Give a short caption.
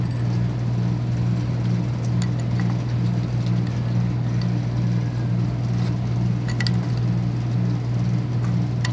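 A motor running steadily with a low, even hum, with a few light metallic clicks as channel-lock pliers tighten a brass hose bibb onto its threaded pipe.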